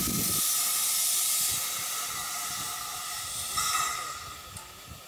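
Steam locomotive S-304 hissing loudly as steam vents low by its cylinders while it moves slowly. The hiss fades from about one and a half seconds in, with a brief louder burst about three and a half seconds in.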